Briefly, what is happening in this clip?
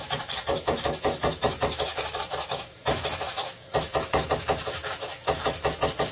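Stiff, rough-tipped flat paintbrush stippling.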